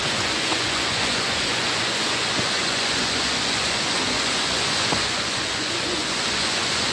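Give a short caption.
Heavy rain falling on bare ground: a steady, dense hiss with a few sharp drop ticks.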